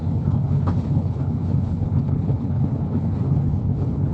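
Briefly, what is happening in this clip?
Running noise inside a passenger coach of an InterCity 125 (Class 43 HST) train under way.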